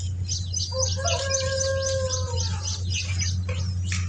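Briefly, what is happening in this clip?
Dry dirt clods crunching and crumbling in bare hands, with powder pouring back onto the pile and an occasional knock of a lump. Small birds chirp in long quick trains through most of it, over a steady low hum.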